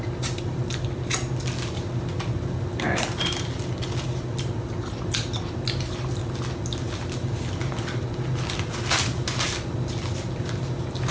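Paper burger wrapper crinkling and rustling in short, sharp crackles as hands handle and close up a burger, over a steady low hum.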